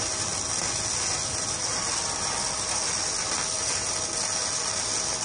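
MIG welding arc crackling steadily as a bead is pulled along thin box-section steel, from a Fuji MIG 252 Pro welder.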